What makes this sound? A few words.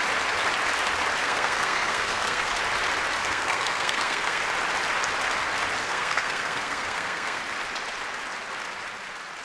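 audience applause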